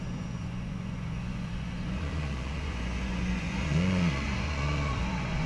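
Motorcycle engine idling, then pulling away about one and a half seconds in, the revs climbing and dropping back several times as it shifts up through the gears, with wind noise building as it gathers speed.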